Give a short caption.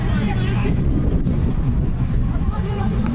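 Wind rumbling on the microphone, with distant shouting voices of footballers and spectators around the pitch.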